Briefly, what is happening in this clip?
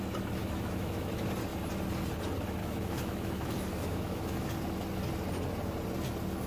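Massey Ferguson 7495 tractor running steadily under load, pulling a New Holland BB940 large square baler with its pickup and plunger working. It is a steady machine drone that gets louder.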